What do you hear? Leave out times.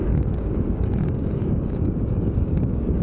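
Wind rushing and buffeting over a bike-mounted action camera's microphone as a bicycle rides along, a steady low rumble.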